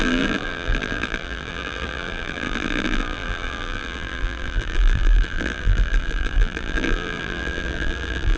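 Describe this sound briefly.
Dirt bike engine revving up and down as the throttle is opened and closed on a rough trail.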